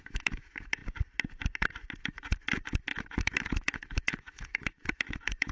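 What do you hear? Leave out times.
A dog galloping through snow, heard from a GoPro HD Hero 3+ strapped to its back: a rapid, uneven stream of thumps and crunches from the paw-falls and the camera jolting in its harness.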